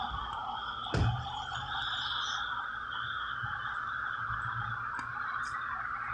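A car's tyres thumping over the rails of a grade crossing, four quick thumps as it drives across, followed about a second later by one sharp knock; after that only a steady faint background hum.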